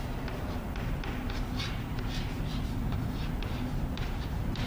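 Chalk writing on a blackboard: a run of short, irregular taps and scratching strokes as letters are written, the sharpest tap near the end.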